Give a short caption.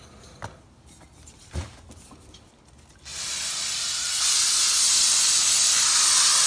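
Aerosol can of brake cleaner spraying onto a shop rag.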